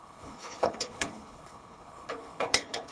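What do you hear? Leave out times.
Irregular clicks, taps and scrapes of hands working on a motherboard inside a sheet-metal desktop computer case.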